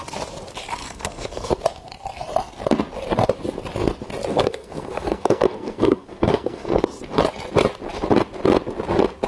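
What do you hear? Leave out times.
Freezer frost being bitten and chewed close to the microphone: a dense, irregular run of crisp crunches throughout.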